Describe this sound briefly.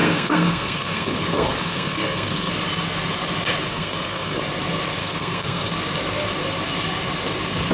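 Sliced onions sizzling in hot oil in an aluminium pressure cooker, stirred with a wooden spatula that knocks and scrapes against the pot now and then.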